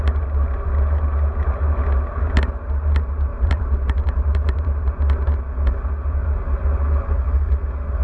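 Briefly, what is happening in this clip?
Wind rumbling on a moving bicycle's handlebar-mounted action camera, with tyre and road noise and scattered sharp clicks and rattles as the bike runs over bumps in the pavement.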